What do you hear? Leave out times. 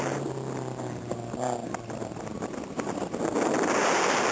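Car engine driven hard around an autocross course, revving up and easing off in repeated rising and falling sweeps between the cones.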